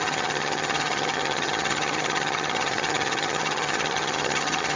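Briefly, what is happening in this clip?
A steady, machine-like hum with a constant high whine over an even hiss, unchanging throughout.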